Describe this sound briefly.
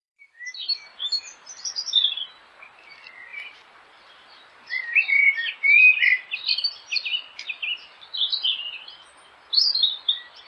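Wild songbirds singing in a woodland, with quick high chirps and trills coming in clusters.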